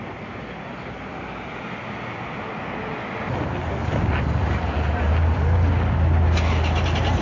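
Outdoor location ambience: a steady haze of distant city noise, turning about halfway through into a louder, steady low rumble. A quick run of faint ticks comes near the end.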